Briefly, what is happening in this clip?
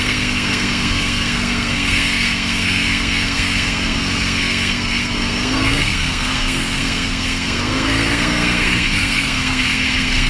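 2016 Can-Am Renegade 850 ATV's V-twin engine through a Yoshimura aftermarket exhaust, running steadily under way.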